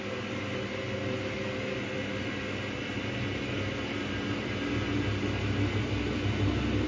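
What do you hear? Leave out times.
Daewoo DWD-FT1013 front-loading washing machine spinning an unbalanced load in test mode, the drum speeding up from roughly 300 to 500 rpm.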